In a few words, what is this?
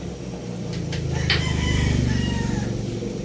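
rooster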